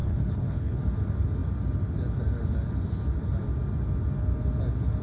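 Steady low rumble of engine and airflow noise inside a jet airliner's cabin while it descends on approach to land, with a faint steady tone above the rumble.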